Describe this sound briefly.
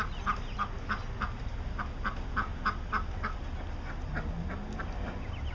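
Five-week-old chickens calling as they forage.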